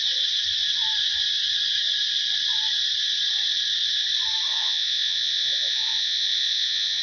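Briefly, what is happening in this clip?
Continuous high-pitched drone of a forest insect chorus.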